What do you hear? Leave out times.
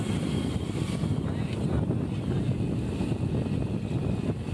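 Steady wind rushing over the microphone of a moving motorcycle, with the engine running under it.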